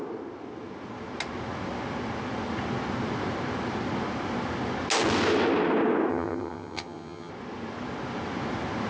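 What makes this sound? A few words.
rifle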